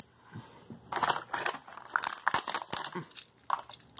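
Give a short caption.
Plastic blister packaging and its card backing torn open and crinkled by hand.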